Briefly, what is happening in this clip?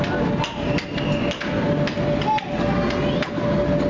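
Air hockey mallets striking the plastic puck and the puck clacking off the table's rails: quick, irregular sharp knocks throughout, over a steady hum and a background of voices.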